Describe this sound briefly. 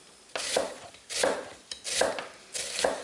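Chef's knife finely slicing a red onion on a wooden chopping board.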